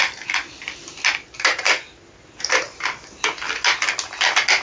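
Scattered light clicks and taps, a few a second with a short pause about two seconds in, from a baby handling a hard plastic doll toy.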